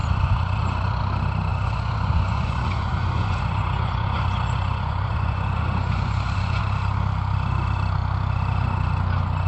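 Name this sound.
engine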